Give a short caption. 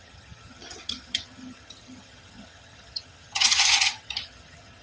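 White square steel tube frame pieces of a kitchen rack clattering as they are set down and knock together on a laminated shelf board.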